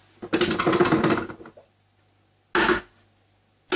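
Spatula scraping and knocking against the stainless-steel bowl of a Krups food processor, in runs of quick clicking strokes. There is one run about half a second in, a short one near three seconds, and another starting near the end.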